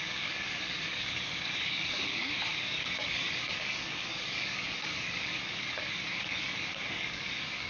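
Chicken pieces sizzling in hot oil in a nonstick frying pan: a steady frying hiss with a few sharp ticks scattered through it.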